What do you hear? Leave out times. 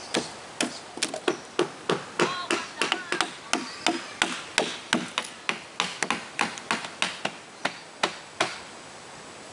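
A chainsaw runs.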